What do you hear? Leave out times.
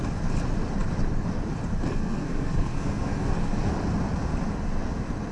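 Honda Africa Twin 1000cc parallel-twin motorcycle running as it is ridden along a wet, rutted gravel track, with wind rumble on the microphone.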